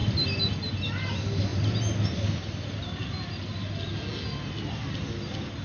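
Small birds chirping outdoors, several short high calls in the first second or so and scattered ones after, over a low hum that fades about two and a half seconds in.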